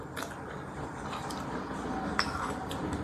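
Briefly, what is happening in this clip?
A person eating noodles: chewing, with a metal fork clicking against a small ceramic bowl.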